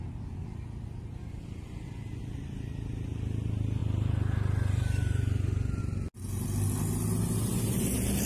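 Motor vehicle engine running close by, growing louder toward the middle. The sound cuts out for an instant near seven seconds, then engine and road noise go on, louder again near the end.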